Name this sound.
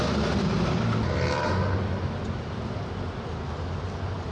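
car engine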